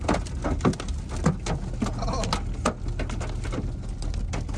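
Hailstones pelting a storm-chase vehicle's body and windshield: a dense, irregular barrage of sharp knocks over a low steady rumble.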